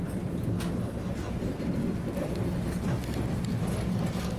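MBTA Red Line subway car heard from inside the car as it pulls into the station: a steady low rumble with scattered light clicks and knocks.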